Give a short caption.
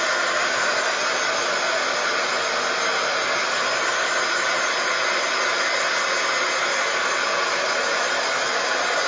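Handheld craft heat gun running steadily, its fan blowing hot air to dry fresh paint, with a faint steady hum under the rush of air.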